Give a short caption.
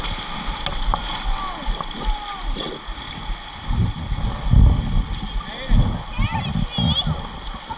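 River water rushing and splashing around an inflatable raft running small rapids.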